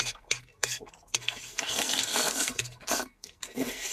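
Noodles being slurped up through the lips: a few short wet smacks, then a long noisy slurp of about two seconds and another short slurp near the end.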